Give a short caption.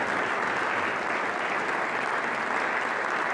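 Audience applauding: dense, steady clapping that neither swells nor dies away.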